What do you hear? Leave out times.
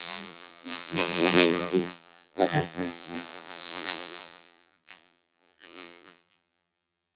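Several people holding back laughter: breathy snickers and stifled giggles through closed mouths, in short bursts with silent gaps between them.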